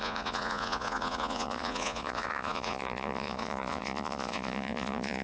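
An aerosol can of expanding spray foam sputtering and crackling as foam is pushed out through its straw into insulation gaps. A steady hum runs underneath.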